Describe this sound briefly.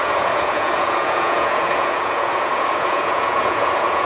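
Go-kart engine heard from the driver's seat.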